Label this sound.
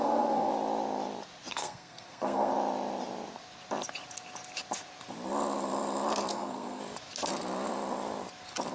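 cat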